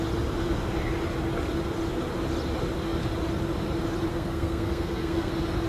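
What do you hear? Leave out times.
Steady mechanical hum with one constant droning tone.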